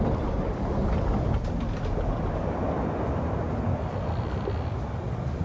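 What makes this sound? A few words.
boat engine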